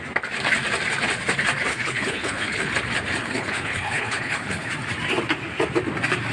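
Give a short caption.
Indistinct background voices over a steady rumble of traffic, with scattered sharp clicks and knocks.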